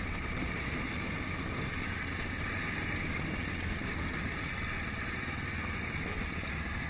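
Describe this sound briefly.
Yamaha XT660Z Ténéré's single-cylinder engine running at a steady cruise, heard from the bike itself, with wind on the microphone and tyre noise.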